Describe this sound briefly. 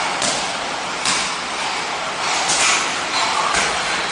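Strikes landing on Muay Thai pads.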